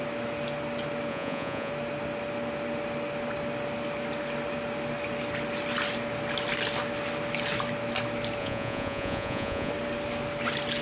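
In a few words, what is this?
water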